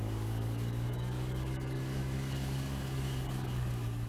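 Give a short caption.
Side-by-side ATV engine running while it drives, heard from the open cab, its pitch rising and falling several times as it speeds up and slows down.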